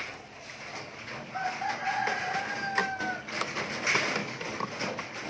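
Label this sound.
rooster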